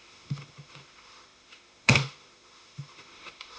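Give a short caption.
A partly filled plastic drink bottle being flipped again and again and landing on a wooden floor.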